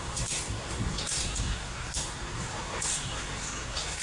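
A few light, sharp clicks and taps, about one a second, from small objects being handled on a repair bench.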